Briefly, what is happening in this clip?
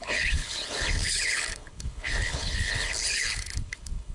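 Spinning reel being cranked in several short bursts separated by pauses, its gears whirring as the line is wound in: a stop-and-go jig retrieve.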